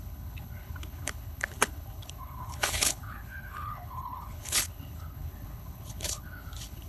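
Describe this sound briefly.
Dog tearing and chewing at a paper wrapping: scattered, faint crinkles and rips of paper, with a few sharper clicks.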